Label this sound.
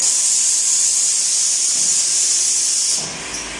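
woodworking machine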